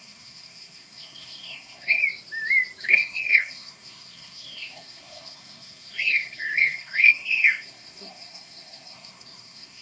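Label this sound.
bird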